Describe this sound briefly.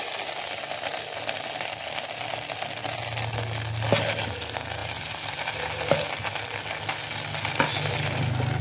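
Macaroni and beef sizzling as they stir-fry in a pan, with a wooden spatula scraping and knocking against the pan now and then.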